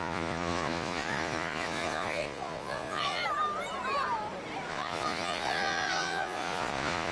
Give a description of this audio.
sat on a beach - recorded on Burton Bradstock beach in Dorset. Near to waves crashing onto beach with kids screaming and laughing, and a little tears.